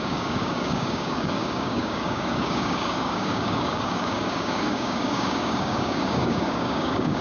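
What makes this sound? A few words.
wind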